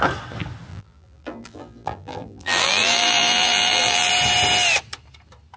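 Cordless drill/driver backing out a screw from an airplane's tail cap: a few light handling clicks, then the motor runs steadily for about two seconds starting about halfway through, its pitch rising as it spins up and falling as it stops.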